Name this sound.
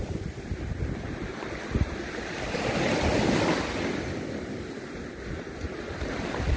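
sea waves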